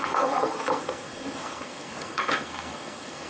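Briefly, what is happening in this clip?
Hard plastic of a toy vacuum cleaner being handled: irregular clicks, taps and knocks as it is turned over and the screw on its battery cover is undone with a small screwdriver and the cover taken off.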